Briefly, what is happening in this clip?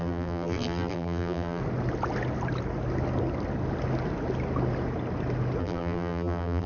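Shallow river water flowing and babbling over rocks in a steady rush, with a few sharp clicks.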